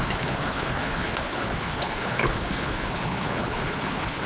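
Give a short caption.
Steady rain falling, an even hiss throughout.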